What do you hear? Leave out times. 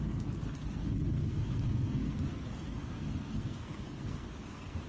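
Heavy rain falling steadily, with thunder.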